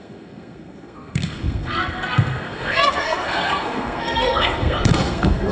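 Volleyball rally in an arena crowd: a sudden ball contact about one and a half seconds in sets off rising crowd yelling and cheering, with further ball hits and a sharp hard strike about five seconds in.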